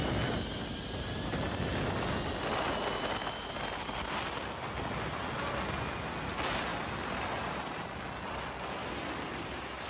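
Wind rushing over a handheld phone's microphone as a rider speeds prone down a long steel-cable zip line, with a faint whine from the trolley's pulleys running along the cable. The rush eases a little toward the end.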